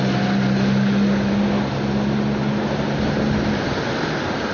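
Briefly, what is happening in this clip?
Cars driving through a slushy, snow-covered intersection.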